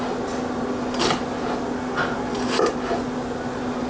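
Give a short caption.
Knife slicing bell peppers on a cutting board.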